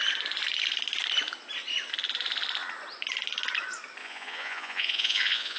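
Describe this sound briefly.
A chorus of frogs calling.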